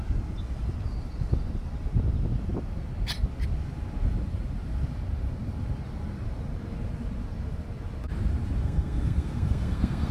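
Low, uneven rumble from a large freighter's engines and propeller wash as it turns at close range, mixed with wind on the microphone. Two short, high sounds about three seconds in.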